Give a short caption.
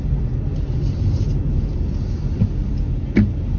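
Steady low rumble of a car driving, heard from inside the cabin, with a few short knocks.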